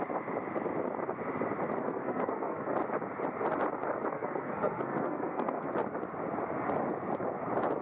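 Boeing 737-300's CFM56 jet engines making a steady roar as the airliner rolls out down the runway just after touchdown.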